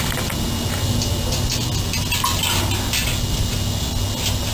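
Light taps and clinks of a raccoon's paws against a metal tub of water as it fishes in it, busiest about halfway through, over a steady low hum.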